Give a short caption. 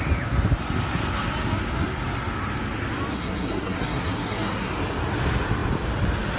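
Jet airliners taxiing. First a Boeing 777's twin engines give a steady rush of jet noise. After a sudden cut, a four-engined Airbus A380 taxis close by: a louder, steady jet rush with a high engine whine.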